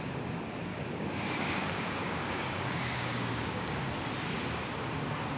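Steady roar of city road traffic, with a hiss that swells about a second in and holds.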